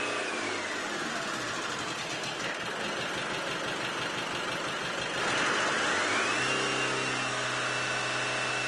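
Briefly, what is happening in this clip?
Land Rover Defender 110 diesel engine, freshly rebuilt, revved by hand. It is blipped up and down several times.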